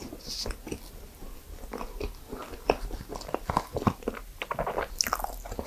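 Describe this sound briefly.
A person chewing and biting into baked desserts, with many short, irregular crunches and mouth clicks.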